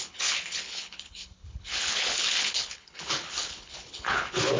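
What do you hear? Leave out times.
Footsteps scuffing and crunching over a gritty, debris-strewn floor, with rustling, in a small bare room.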